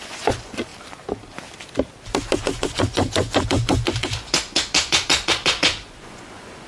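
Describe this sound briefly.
Knocks and taps on pallet wood. First come scattered, uneven knocks.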